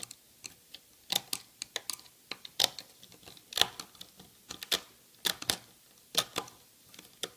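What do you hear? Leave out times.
Rubber bands being lifted off the pegs of a plastic Rainbow Loom with a loom hook.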